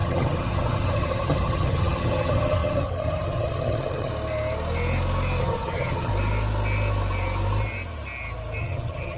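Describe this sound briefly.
JCB backhoe loader's diesel engine running hard under load as the front bucket digs into and lifts sand, its pitch rising and falling with the work.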